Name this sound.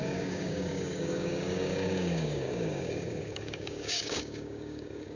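snowmobile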